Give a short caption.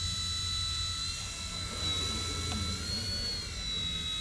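Eachine E129 RC helicopter flying: a high-pitched motor and rotor whine that rises and dips in pitch as the throttle changes.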